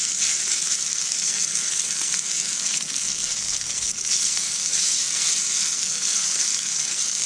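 Salmon patties frying in oil in a stainless-steel skillet: a steady, high sizzling hiss.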